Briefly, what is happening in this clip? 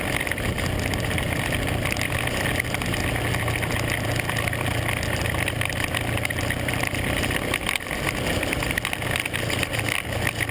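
Engine of an off-road vehicle driving on a gravel dirt road, its low hum under a steady rushing noise.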